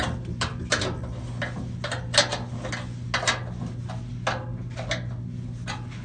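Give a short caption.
Irregular sharp metallic taps and clicks of hand tools working on a blower wheel's shaft and bearing, over a steady low hum.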